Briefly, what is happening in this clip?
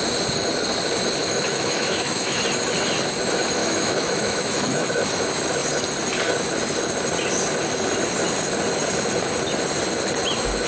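Steady chorus of rainforest insects: a constant high-pitched drone at two pitches, with a few faint clicks.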